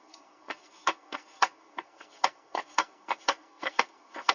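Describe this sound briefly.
Kitchen knife chopping food, the blade knocking on the cutting surface.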